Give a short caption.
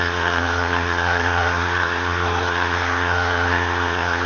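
Single-engine piston airplane's engine and propeller running steadily, heard from inside the cockpit, with no change in pitch.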